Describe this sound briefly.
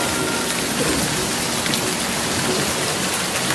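Heavy rain drumming on the roof and windshield of a moving car, heard from inside the cabin: a steady dense hiss with scattered sharp drop impacts.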